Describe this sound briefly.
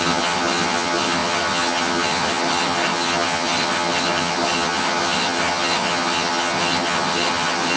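Vacuum cleaner running steadily with a loud hiss. Its suction drives a small home-made slide-valve air engine, heard as a fast, even pulsing through the noise.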